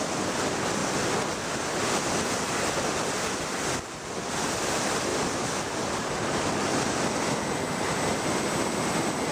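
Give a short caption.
Steady rush of wind over the model plane's onboard camera as it glides low over a field.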